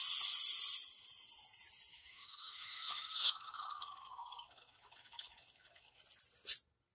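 Aerosol whipped-cream can spraying: a loud hiss for about a second, then a weaker hiss, breaking up about halfway through into scattered sputtering pops. The can is running nearly empty.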